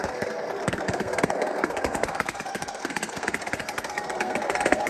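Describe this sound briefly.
Two-stroke chainsaw with an aftermarket muffler, revved up and down several times. The engine note climbs to a high scream and falls back, as it is brought up slowly until it cleans up at full throttle.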